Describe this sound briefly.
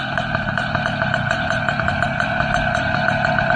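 Small motor running steadily.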